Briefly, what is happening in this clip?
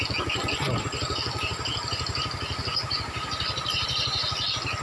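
A small engine runs steadily nearby with an even, rapid low pulse.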